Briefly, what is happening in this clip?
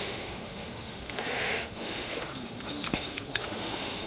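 Fishing reel being wound in short bursts while a hooked trout is played in close, with the fish splashing at the surface.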